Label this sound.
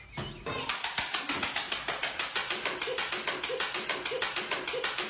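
clicking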